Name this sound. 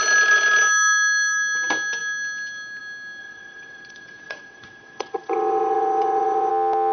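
telephone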